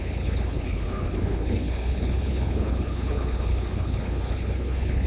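Heavy diesel machinery engine running steadily with a deep, constant hum.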